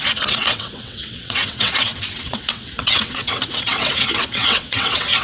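A spoon stirring a wet spiced mixture in a plastic bowl, with quick, irregular scraping and clicking against the bowl's sides.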